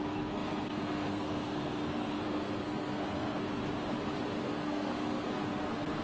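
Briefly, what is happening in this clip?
Steady engine noise of airfield machinery running.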